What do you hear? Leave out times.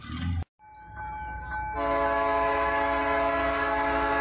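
Diesel locomotive's multi-chime air horn sounding one long, steady chord of several notes as the train approaches the crossing, over a low engine rumble.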